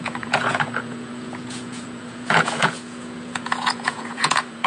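Light clicks and knocks of makeup items being handled and set into the compartments of a hard plastic makeup organizer, in three short clusters, over a steady low hum.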